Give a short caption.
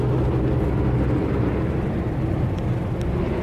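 Steady low engine and road rumble heard inside a moving coach bus, with road noise from the slushy, snowy highway.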